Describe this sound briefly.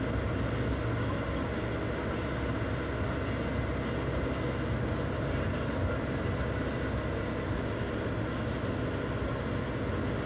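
Steady engine and road noise of a bus under way, heard from inside the cabin.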